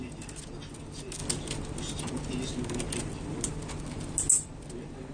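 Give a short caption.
Bats moving about on and around a mosquito-net canopy: faint, scattered high ticks and scratches.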